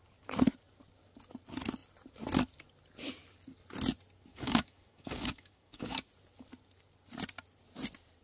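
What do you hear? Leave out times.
Knife skinning a black bear carcass.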